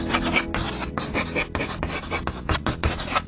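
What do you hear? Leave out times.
Chalk writing on a blackboard.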